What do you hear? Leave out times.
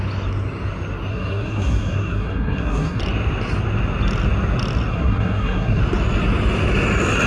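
RC car driving and drifting on sandy dirt: a motor whine that rises and falls over a steady hiss of tyres spraying grit.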